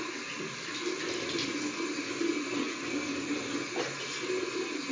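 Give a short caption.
Water running, as from a tap.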